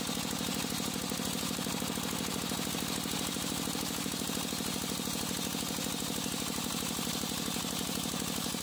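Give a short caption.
Engine-driven circular sawmill ripping a medang log: the engine runs steadily with a rapid pulsing beat under the hiss of the big circular blade cutting through the wood.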